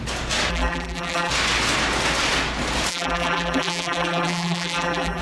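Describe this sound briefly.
Popcorn crackling and rustling in a popcorn machine.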